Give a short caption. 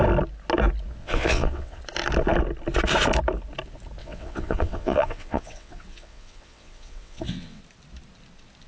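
Underwater water noise against an action camera's housing while freediving: low rushing and scattered sharp knocks and clicks.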